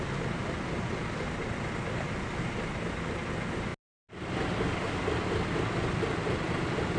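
Tour bus diesel engine idling steadily. The sound drops out for a moment about four seconds in at an edit, then carries on slightly louder.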